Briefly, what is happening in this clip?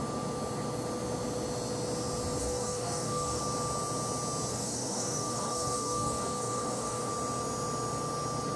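Steady background hum and hiss with faint high steady tones.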